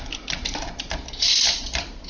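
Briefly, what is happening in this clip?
The metal tip of a hand tool scraping and picking at a 3D printer's glass print bed: a rapid run of small clicks and scratches.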